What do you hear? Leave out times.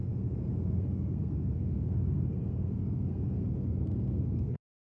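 Antonov An-2's nine-cylinder Shvetsov ASh-62 radial engine and propeller droning steadily in cruise flight, heard from inside the cabin.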